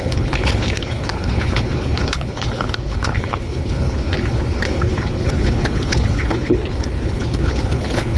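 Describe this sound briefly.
Two cats eating wet food from a metal bowl up close: scattered small clicks of chewing and licking over a steady low rumble.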